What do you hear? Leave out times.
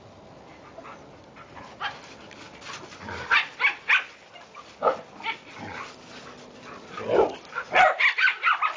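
Dogs barking and yipping in short, sharp bursts as they play-fight.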